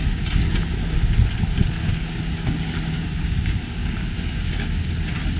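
Pickup truck's engine running at low speed as it backs a boat trailer down a launch ramp, with wind buffeting the microphone.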